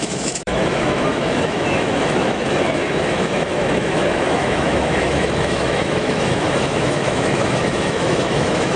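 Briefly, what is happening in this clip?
Model trains running on metal track, their wheels rumbling and clicking over the rail joints.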